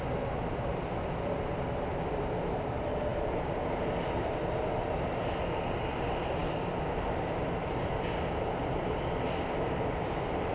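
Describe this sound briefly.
Tokyo Metro Marunouchi Line subway train running, heard from inside the car: a steady rumble of wheels on rail with a faint whine and a few light clicks here and there.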